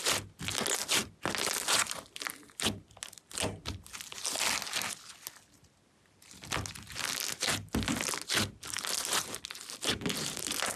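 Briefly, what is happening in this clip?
Glossy slime with eyeshadow mixed in being stretched, squished and kneaded by hand, making dense sticky crackles, clicks and pops of trapped air. It comes in three spells.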